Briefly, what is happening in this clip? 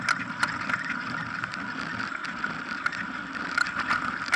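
Riding noise of a bicycle on a tarmac road heard through a low-mounted action camera: a steady rushing hum of tyre and wind, broken by frequent sharp clicks and knocks.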